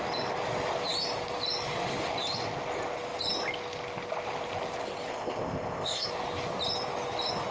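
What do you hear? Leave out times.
Water sloshing and splashing as a herd of African elephants wades and bathes in a waterhole, with a steady hum underneath. Short bird chirps come in several small bunches.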